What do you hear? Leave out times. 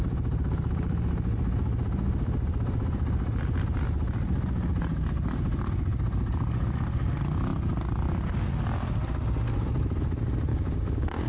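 Dirt bike engines running.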